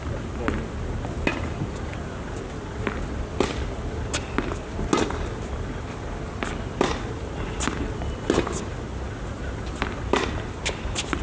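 Tennis rally on a hard court: sharp pops of rackets striking the ball and the ball bouncing, one every second or so, with a quicker cluster of knocks near the end.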